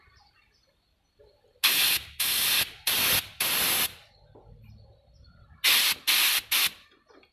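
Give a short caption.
A compressed-air blow gun fires short hissing blasts of air through vacuum modulator hoses to clear them out.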